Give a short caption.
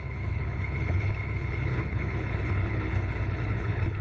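Motorcycle engine running steadily at road speed, heard from a camera mounted on the bike.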